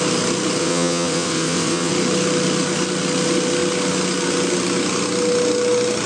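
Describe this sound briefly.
Hurricane 314 stand-on leaf blower running steadily as it blows leaves: an even engine drone with a strong, constant whine over it.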